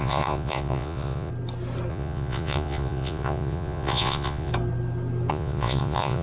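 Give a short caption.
Light, irregular clicks and taps of small hard parts of a KitchenAid mixer being handled and fitted, coming in scattered clusters, over a steady low hum.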